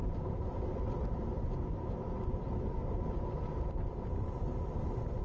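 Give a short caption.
Steady wind rush and road noise on a camera mounted on a moving road bike, with tyres rolling on asphalt.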